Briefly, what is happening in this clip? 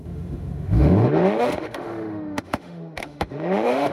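BMW E46 325i's M54B25 inline-six revved through an exhaust with catless headers and a muffler delete: two quick, sharp revs, the first the loudest, each dropping back to idle, with several sharp pops and cracks from the exhaust between and after them from a pops/burbles tune.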